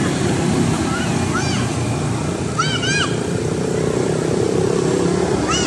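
Short high animal calls, each rising and then falling in pitch, heard singly and in pairs a few times, the loudest pair about halfway through, over a steady low rumble.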